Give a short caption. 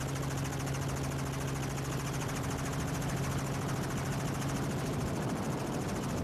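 Helicopter rotor and engine noise heard from aboard the aircraft: a steady, loud drone with a low hum.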